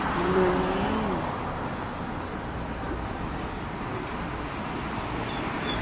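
Road traffic on a city street: trucks and cars passing, a steady rush of engines and tyres.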